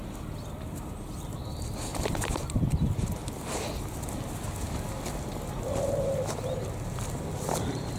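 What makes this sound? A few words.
wind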